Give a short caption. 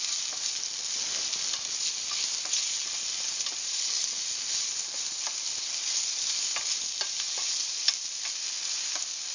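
Potato and carrot sticks sizzling steadily in oil in a nonstick frying pan.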